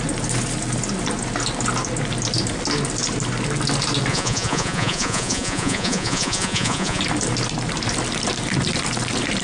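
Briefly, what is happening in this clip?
Flour-coated whole scorpionfish deep-frying in oil at 160 °C, its first fry: a dense sizzle full of fine crackles that grows steadily louder.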